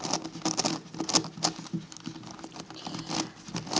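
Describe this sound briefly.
MF8 Gigaminx plastic puzzle being turned fast by hand: rapid, irregular clicking and clacking of its face layers, in bursts with brief pauses, over a faint steady hum.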